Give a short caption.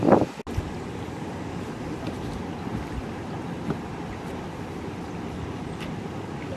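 Clay lid being settled onto an earthenware pot.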